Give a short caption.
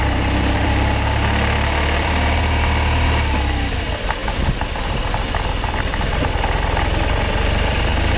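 2009 BMW R1200RT's boxer-twin engine running while the bike is ridden, its note rising and falling with the throttle.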